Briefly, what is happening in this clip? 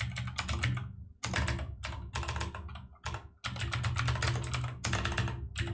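Computer keyboard typing in rapid bursts of keystrokes.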